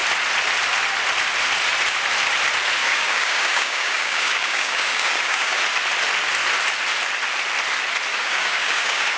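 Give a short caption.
Large theatre audience applauding steadily: dense, even clapping that neither swells nor fades.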